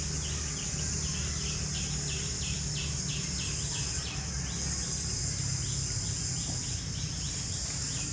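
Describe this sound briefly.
Insects droning steadily, with runs of fast, evenly pulsed chirping that come and go, a few short faint bird chirps, and a low rumble underneath.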